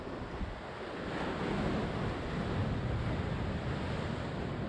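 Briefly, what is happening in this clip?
Heavy ocean surf breaking on the shore.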